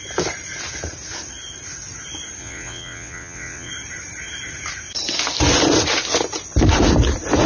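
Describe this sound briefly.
Steady high drone of forest insects with faint taps and rustles as a large sheet of cardboard is handled.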